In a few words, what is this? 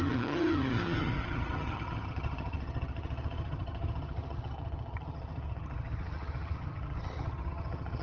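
motorcycle engine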